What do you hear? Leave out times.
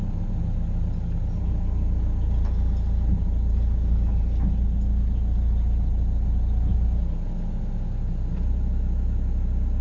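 Tracked excavator's diesel engine running steadily under load as the machine travels, heard from inside the operator's cab, with a few faint knocks.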